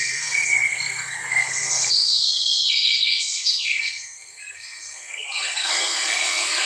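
Birds chirping over a steady rush of waterfall water. The water sound dips briefly about halfway through and then comes back.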